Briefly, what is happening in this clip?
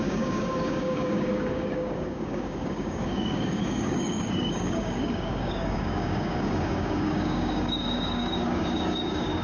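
A GO Transit bi-level commuter train rolls past slowly as it brakes into a station: a steady rumble of wheels on rail, with drawn-out high squeals from the wheels and brakes.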